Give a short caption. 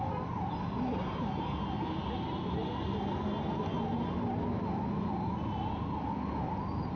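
A warbling siren.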